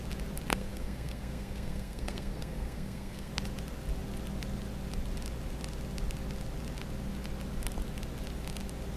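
Mascarpone cream being squeezed from a plastic piping bag onto a sponge cake layer: soft squishing and scattered small crackles, over a steady low hum.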